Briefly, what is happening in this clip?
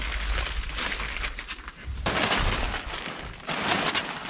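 A sheet of clear plastic patterning film crinkling and rustling as it is handled and pressed against a tent.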